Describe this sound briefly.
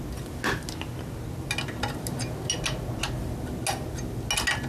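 Irregular small metallic clicks and clinks of a hand tool against the pushrod tubes and tappet block of a Harley-Davidson shovelhead engine.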